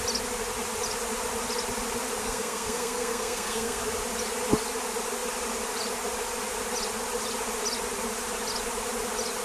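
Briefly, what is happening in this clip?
A honeybee swarm buzzing, a steady drone of many wings from a mass of bees clustered on a hive box.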